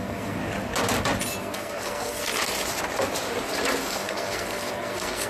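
Handling of a wired wooden hive frame and a stack of beeswax comb foundation sheets with paper between them: light rustling and a few short taps and knocks, the clearest about half a second in. A faint steady low hum lies underneath.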